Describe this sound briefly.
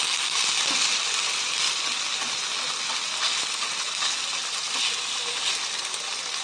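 Seafood fried rice sizzling in a non-stick wok as it is stir-fried, with the utensil scraping and tapping now and then against the pan.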